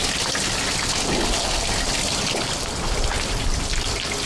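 Water pouring and splattering out of the open suction inlet of a Godiva centrifugal fire pump onto the ground, a steady splashing with scattered drips. The tank-to-pump lever was left open, so the appliance's water tank is draining out through the pump.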